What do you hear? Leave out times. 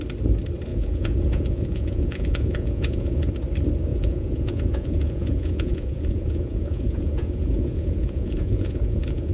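Wood logs burning in a fireplace: a steady low rumble of the fire with frequent, irregular sharp crackles and pops.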